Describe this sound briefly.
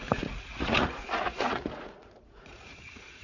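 Mountain bike's rear freehub buzzing steadily as the bike coasts down a dirt singletrack, over the rustle of the tyres.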